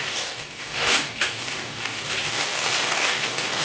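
Packaging rustling and crinkling as a package is handled and cut open, with a couple of sharper crackles about a second in.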